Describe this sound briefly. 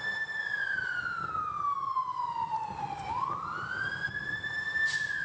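A fire engine's diesel engine running loudly as it pulls out.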